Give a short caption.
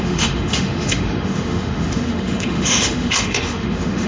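Close-up eating sounds of braised pig tail: irregular wet chewing and lip smacks as the meat is bitten and pulled off the bone.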